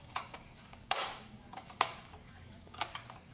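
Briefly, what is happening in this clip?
Hard plastic Playmobil toy parts clicking and clattering as they are handled and fitted into a toy police car, an irregular string of sharp clicks.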